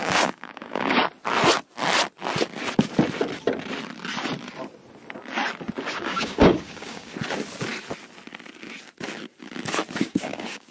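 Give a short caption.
Boots crunching and squeaking on hard-packed frozen snow, mixed with scrapes and knocks as the wooden set-line stakes and frozen burbot are handled and laid on the snow.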